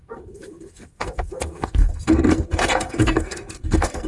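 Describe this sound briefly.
Irregular metallic clicks, clinks and scrapes as an industrial sewing machine's clutch motor and its bracket, bolts and pulley are handled and fitted into place.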